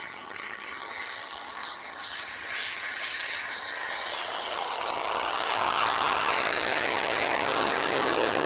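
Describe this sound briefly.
Hawker Hunter's Rolls-Royce Avon turbojet during a low pass.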